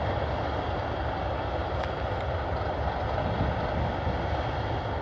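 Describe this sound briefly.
Two Class 37 diesel locomotives with English Electric V12 engines running loud and steady as they move slowly past.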